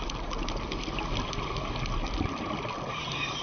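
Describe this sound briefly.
Underwater ambience picked up by a diver's camera on a scuba dive: a steady rushing water noise with scattered faint clicks.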